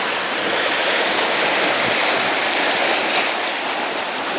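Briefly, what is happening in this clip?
Steady rushing sound of water, with no separate splashes or knocks standing out.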